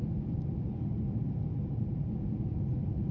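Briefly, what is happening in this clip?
Steady low rumble of a jet airliner's engines and rushing air, heard inside the passenger cabin.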